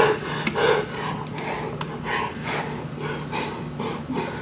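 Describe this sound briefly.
A person slurping and eating noodles from a bowl with chopsticks.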